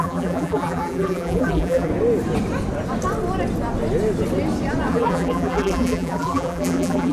Grajski trg, Maribor, Slovenia - corners for one minute
one minute for this corner - grajski trg, by the chapel with black mary
August 2012